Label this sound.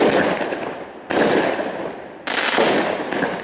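firework cake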